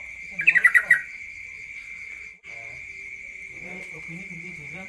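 Caged songbird giving one short, rapid burst of about six loud notes, a little over half a second in, over a steady high-pitched insect-like drone.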